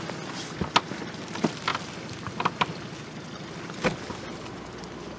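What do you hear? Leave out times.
Outboard motor of a small inflatable expedition boat running steadily under way.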